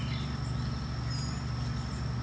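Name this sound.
birds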